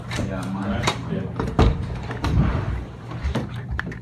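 Indistinct voices of people talking, broken by three or four sharp knocks, over a steady low hum.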